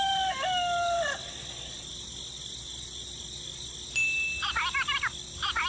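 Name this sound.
rooster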